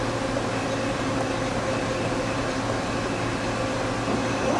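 Cincinnati-Milacron 18C CNC turning center running with a steady mechanical hum, its drives and pumps on, with a short rising whine near the end.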